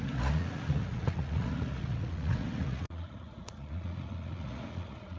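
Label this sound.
SUV engine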